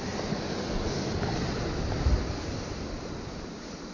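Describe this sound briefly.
Wind buffeting the camera microphone, with rubbing and a few sharp knocks from clothing, hands and rock against the body-worn camera during a rope climb down a rock face.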